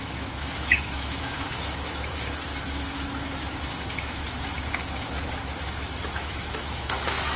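Cordless drill driving a screw into a wooden wine-rack leg, a loud steady motor whine starting about a second before the end. Before it, only low background noise and a single light knock about half a second in.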